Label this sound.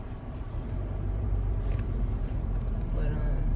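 car interior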